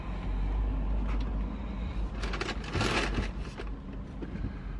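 Rustling and crinkling of a fast-food burger's cardboard box and packaging being handled, with small clicks and one louder crackling burst about two and a half to three and a half seconds in, over a low steady rumble.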